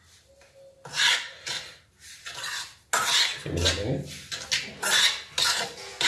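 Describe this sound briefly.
A steel spoon stirring and scraping a dry roasted flour mixture in a metal pan, mixing in sugar, with repeated scraping strokes against the pan.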